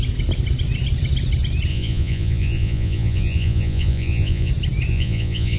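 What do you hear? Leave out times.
Outdoor ambience of calling insects: a high steady drone with short rising chirps repeated steadily, over a low rumble.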